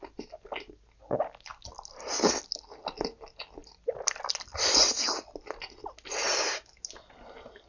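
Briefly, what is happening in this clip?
Close-miked eating of spaghetti in a creamy shrimp sauce.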